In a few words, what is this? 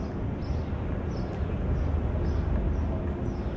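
bird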